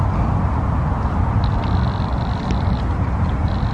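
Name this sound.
background noise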